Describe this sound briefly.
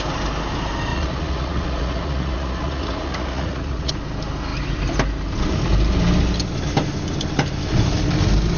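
Steady engine and road rumble heard from inside a vehicle driving slowly.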